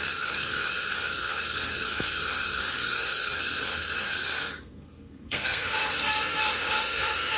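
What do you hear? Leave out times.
Electric linear actuator's geared DC motor running with a steady high whine as its rod extends and retracts.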